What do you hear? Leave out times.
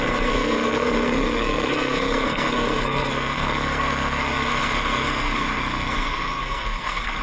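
Dirt bike engine running as the bike is ridden, its note rising and falling repeatedly.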